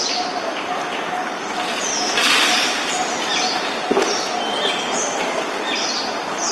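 Forest ambience: birds giving short, falling chirps every second or so over a steady hiss, with a brief rustle about two and a half seconds in.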